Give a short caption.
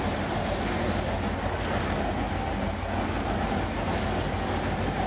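Steady low mechanical drone with an even hum, unchanging throughout.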